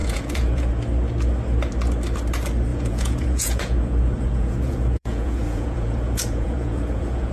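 Scattered sharp clicks and light rattles over a steady low hum, broken by a brief dropout a little past halfway.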